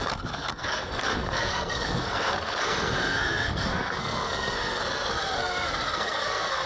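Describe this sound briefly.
Team Associated RC8.2e electric 1/8-scale buggy driving, its motor whining up and down in pitch with the throttle over tyre noise on loose asphalt, with sharp knocks from bumps.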